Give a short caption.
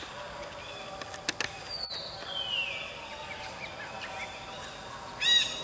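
Wild birds calling.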